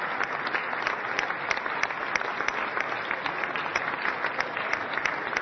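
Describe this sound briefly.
A large audience applauding, dense continuous clapping that holds steady throughout.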